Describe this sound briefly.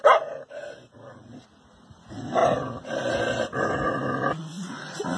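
A dog barking.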